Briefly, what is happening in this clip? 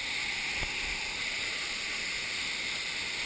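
Steady rush of a small waterfall pouring into a pool.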